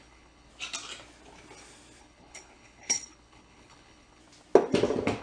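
Metal tools and a bench vise being handled on a workbench: a few light metallic clinks, one with a brief high ring, then a louder clattering knock about four and a half seconds in.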